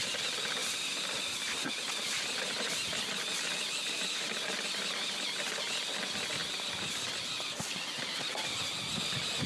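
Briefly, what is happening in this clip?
Home-built 1:10 scale RC rock crawler's small electric motor and gearbox whining steadily as it drives through snow, with scattered small clicks.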